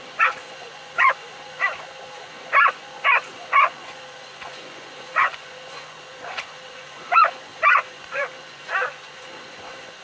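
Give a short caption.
Hunting dog barking at a goose it has run down on the snow.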